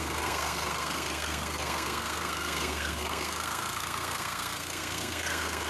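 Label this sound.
power tool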